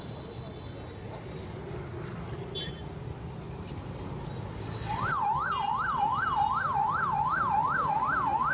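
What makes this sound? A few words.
siren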